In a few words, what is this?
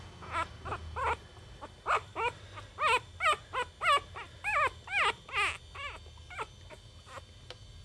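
puppy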